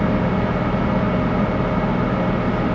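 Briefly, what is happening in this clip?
Delta AFB0612HC 60 mm fan cooling a Tektronix 2465 oscilloscope, running steadily at reduced speed through a 15-ohm series resistor: a smooth, even rush of air with a few faint steady tones.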